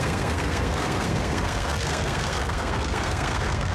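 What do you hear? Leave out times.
A long, continuous rumble with crackling, of snow and ice giving way and collapsing.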